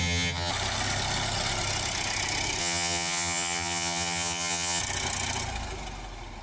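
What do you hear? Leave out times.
Farm tractor engines running.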